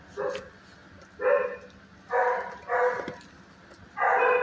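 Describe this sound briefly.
A dog barking about a dozen times.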